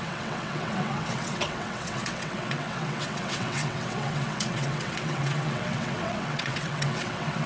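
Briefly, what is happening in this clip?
A sheet of yellow paper being folded, creased and twisted by hand: soft rustling with scattered sharp crinkles, over a steady low hum.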